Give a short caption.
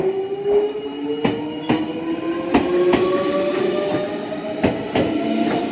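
Red Meitetsu electric local train pulling away from the platform.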